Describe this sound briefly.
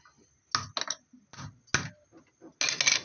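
Coconut flesh being pried out of a flame-charred shell by hand: a run of irregular sharp cracks and snaps as the shell breaks away.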